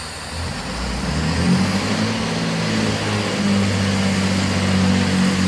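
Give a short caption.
GWR Turbo diesel multiple unit powering past.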